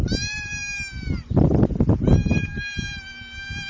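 Impala fawn bleating in distress while seized by cheetahs. There are two long high calls, each holding one pitch and dropping at the end, the second longer than the first. Between them comes a rough, low scuffling noise that is louder than the calls.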